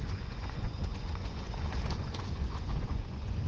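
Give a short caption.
Wind buffeting the microphone in a steady low rumble while a mountain bike is ridden over a rough dirt trail, with tyre noise and scattered clicks and rattles from the bike.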